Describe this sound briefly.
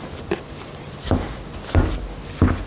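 Plastic dough scraper chopping cubes of cold butter into flour in a glass bowl.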